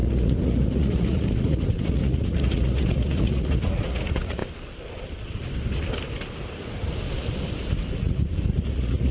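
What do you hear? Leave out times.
Wind buffeting the microphone of a mountain biker's camera during a fast downhill run, mixed with the tyre rumble and rattle of the bike over a loose gravel trail.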